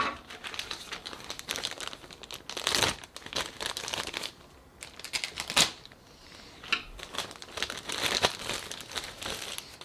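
Plastic bags of model kit parts crinkling as they are handled, in irregular bursts with a few sharper crackles.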